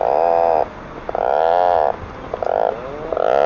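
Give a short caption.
Atlantic puffin calling.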